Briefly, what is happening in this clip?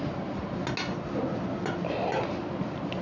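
A steel plate clicking and tapping irregularly as hands roll soft dough into ropes on it, with sharp knocks now and then, over a faint steady hum.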